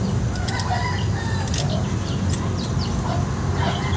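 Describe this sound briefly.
A rooster crowing and chickens clucking, with a few faint clicks and a steady low hum underneath.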